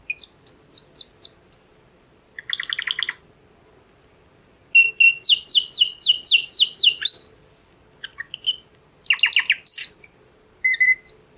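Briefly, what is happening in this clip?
Domestic canary singing.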